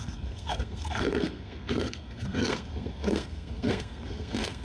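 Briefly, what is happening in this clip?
Close-miked chewing of crunchy freezer frost.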